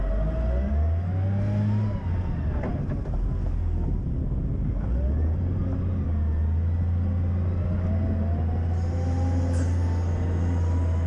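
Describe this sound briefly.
Volvo L60E wheel loader's diesel engine running under load, its revs rising and falling repeatedly as the machine drives and works the bucket.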